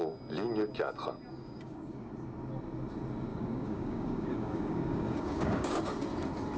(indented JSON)
{
  "title": "RadioFreeRobots T3 porte d'Orleans",
  "latitude": "48.82",
  "longitude": "2.33",
  "altitude": "74",
  "timezone": "GMT+1"
}